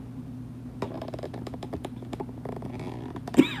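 Light clicking and rustling of things being handled on a kitchen counter, over a steady low hum. A short spoken word comes near the end.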